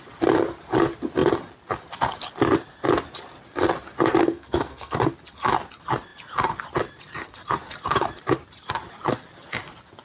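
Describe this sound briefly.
Hard clear ice being crunched between the teeth.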